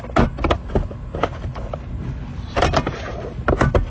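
A hand handling a speaker grille on a plastic car door panel, making a few sharp clicks and knocks: one about half a second in, a cluster around three seconds in with a short scrape, and another near the end.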